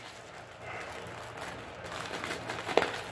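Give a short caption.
Wrapping being torn and crumpled off a Blu-ray case.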